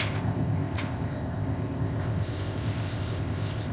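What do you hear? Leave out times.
Meat frying in a pan while it is stirred with a spatula: a loud, steady sizzling hiss over a low hum that starts and cuts off abruptly. Before and after it there is only a quieter low hum with a few light clicks.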